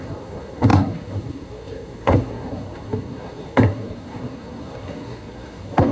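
Five short knocks at uneven intervals over a faint steady background hum; the loudest comes near the end.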